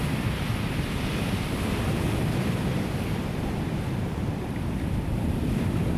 南田村, Daren Township - Sound of the waves
Sound of the waves, The weather is very hot
Zoom H2n MS +XY